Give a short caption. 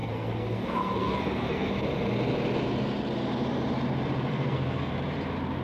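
Steady low rumble of vehicle engines and traffic.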